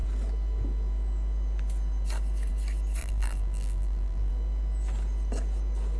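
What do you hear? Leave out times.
Mason's steel trowel scooping mortar from a plastic tub and spreading it onto a brick: a few short, faint scrapes and taps. A steady low hum underlies them and is the loudest thing throughout.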